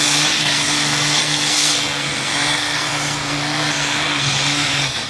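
Diesel tractor engine running hard under full load as it drags a weight-transfer sled in a tractor pull, a steady loud drone that breaks off shortly before the end.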